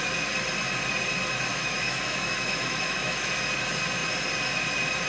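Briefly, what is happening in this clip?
Steady machine whir: an even rushing noise with several fixed, high-pitched whining tones, unchanging in level.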